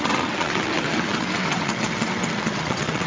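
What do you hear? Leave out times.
Engines of several vintage motorcycles and scooters running.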